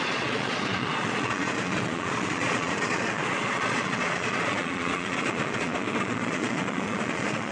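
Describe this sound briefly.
Freight train's autorack cars and boxcars rolling past at close range: a loud, steady rumble and clatter of steel wheels running over the rail joints.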